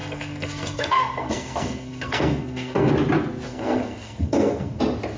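Handling clatter: a floor jack rolled across a concrete floor and an aluminium radiator knocked against the car's front during a test fit, several separate clunks and rattles, the loudest about two and a half seconds in.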